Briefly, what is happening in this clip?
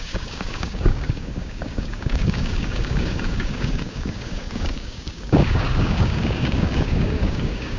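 Mountain bike rattling and knocking over rocky singletrack, tyres crunching on rock, with wind buffeting the microphone.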